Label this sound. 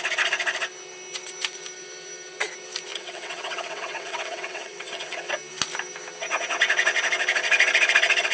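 metal file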